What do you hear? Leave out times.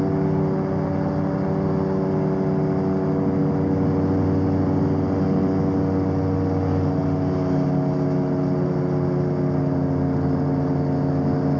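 BAD-12 Gyrotrainer gyroplane engine running steadily in flight, heard from inside the cabin, its pitch shifting slightly now and then.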